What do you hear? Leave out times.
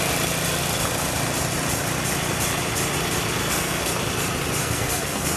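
Engines running steadily.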